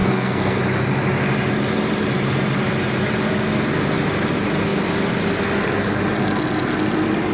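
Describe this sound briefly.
Amphibious vehicle's engine running steadily while it cruises afloat.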